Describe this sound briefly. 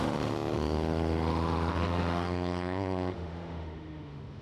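Classic racing motorcycles on a dirt oval, several engines revving hard and passing close, their pitch sweeping up and down as the riders throttle off and on through the turn.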